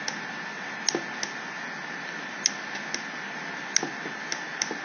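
Sparse sharp clicks of a computer mouse button as letters are drawn with it: three louder clicks about a second and a half apart among a few fainter ones, over near silence.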